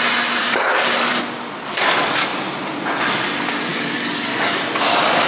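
Vacuum forming machine running: short bursts of hiss and sharp clicks over a steady low hum, with a strong hiss about half a second in and a longer one near the end.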